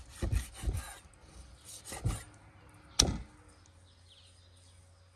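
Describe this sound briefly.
A knife cutting raw meat on a wooden chopping board.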